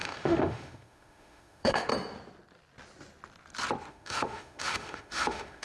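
Kitchen knife chopping green onion leaves on a white cutting board. A few quick strokes, a pause, then a single clink with a brief ring about two seconds in, then steady chopping at about two strokes a second.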